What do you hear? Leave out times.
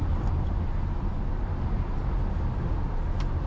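Steady tyre and road noise heard from inside the cabin of a Tesla electric car cruising at freeway speed, with no engine sound.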